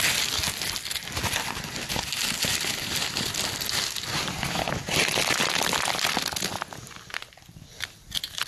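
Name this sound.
rustling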